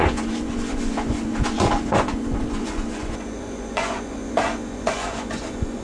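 Fingertip taps on leather stretched tight over a shamisen body in a ring of clamps, a handful of irregular short knocks: the craftsman is checking the subtle tension of the skin.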